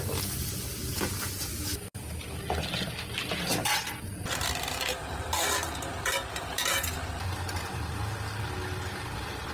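Metal spoon stirring diced vegetables frying in a steel pot, over a steady sizzle, with several sharp knocks of the spoon against the pot.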